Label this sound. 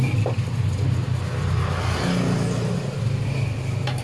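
vehicle engine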